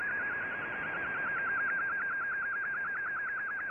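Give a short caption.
Shortwave broadcast of an MFSK colour picture coming through an Icom IC-R8600 receiver: a steady whistling data tone, rippling with rapid regular ticks as the image is sent line by line, over radio hiss.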